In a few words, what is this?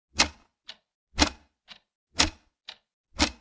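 clock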